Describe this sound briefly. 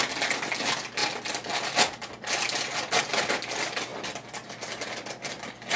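Cardboard cereal box being torn open by hand.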